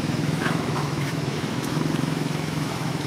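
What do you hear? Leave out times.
Low steady hum like an idling engine.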